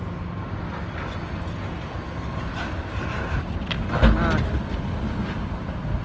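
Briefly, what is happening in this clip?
Kobelco hydraulic excavator running steadily while its arm tears into a building.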